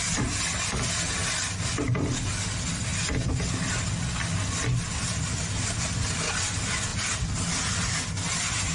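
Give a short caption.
Thin plastic bag rustling and crinkling as it is handled and squid are tipped out of it into a plastic bowl, with a few soft knocks. Under it runs a steady low hum.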